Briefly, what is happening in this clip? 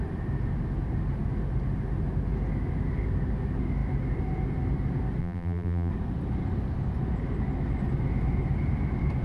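Steady road and engine noise inside a vehicle cruising at motorway speed: a continuous low rumble with a faint steady whine on top.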